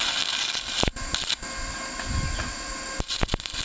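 Stick (MMA) electrode arc welding on steel tubing: the arc crackles and hisses with a few sharp pops. It dies down for about a second and a half past the middle, then picks up again.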